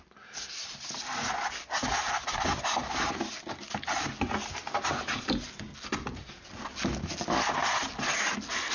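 Plastic wrapping bag crinkling and rustling as it is handled, with cardboard box flaps rubbing and scraping.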